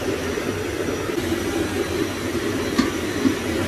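Small gas cooking stove burner running with a steady rushing roar under a simmering pot of fish curry. A short metallic clink about three seconds in, as a steel plate is set over the pot.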